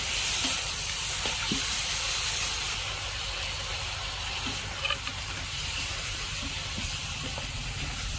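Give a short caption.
Marinated chicken lollipops deep-frying in hot oil: a steady sizzle, with a few sharp taps scattered through.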